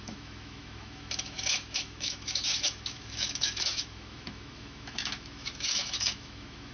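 Light metallic clicks and clinks in two flurries as opened Samsung Galaxy S8 phone frames and their small parts are handled and set down on a repair mat, with a louder bump near the end.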